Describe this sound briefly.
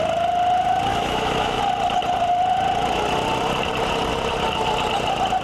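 Go-kart engine running hard, heard close on board, its pitch climbing and falling over and over as the throttle is opened and eased through the corners, with a few brief dips.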